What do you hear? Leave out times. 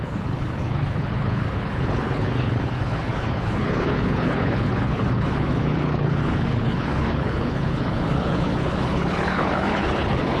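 Honda automatic scooter's engine running with a steady low hum as it creeps along in slow traffic, mixed with the engines and road noise of surrounding motorbikes and cars.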